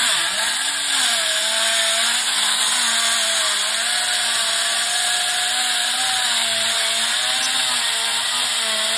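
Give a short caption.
Hydraulic diamond-blade concrete saw cutting into a concrete foundation wall: a steady hissing whine of the blade in the concrete, its pitch wavering up and down as the cut goes on.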